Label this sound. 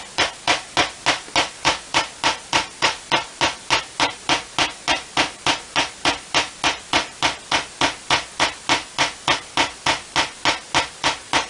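Tesla coil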